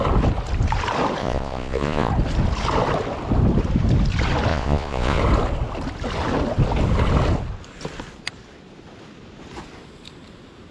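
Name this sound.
kayak paddling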